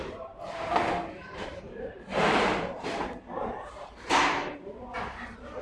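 Men's voices talking and calling out in a large, echoing room, with two louder noisy bursts, one about two seconds in and one about four seconds in.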